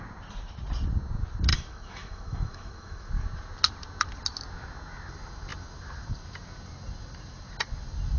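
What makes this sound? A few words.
shotgun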